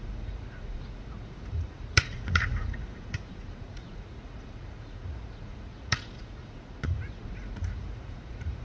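A few sharp slaps of a beach volleyball being struck, the loudest about one and a half seconds in and another about five and a half seconds in, over a low rumble.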